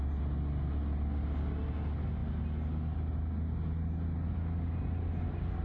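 A car driving, heard from inside the cabin: a steady low rumble of engine and road noise.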